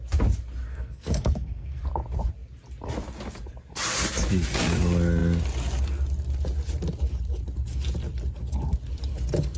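Scattered knocks and rustling from handling at close range. About four seconds in, a steady low hum starts and runs on.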